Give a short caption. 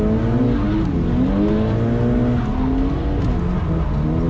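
Nissan S15's engine heard from inside the cabin while drifting, revving up and down again and again as the throttle is worked through the corners.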